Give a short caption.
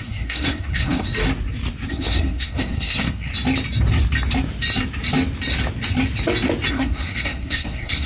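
Several rabbits munching fresh leafy greens and stems: a steady run of crisp, rapid chewing and crunching clicks.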